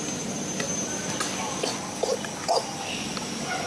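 Pig-tailed macaque giving four short, sharp calls about half a second apart, starting a little over a second in, the last the loudest.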